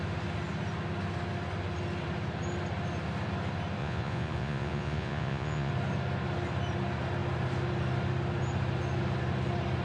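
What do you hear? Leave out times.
Loaded coal hopper cars rolling slowly past on an upgrade: a steady rumble of steel wheels on rail.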